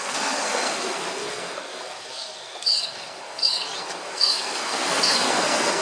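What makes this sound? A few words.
waves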